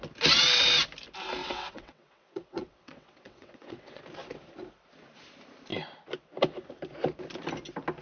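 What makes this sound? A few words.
impact driver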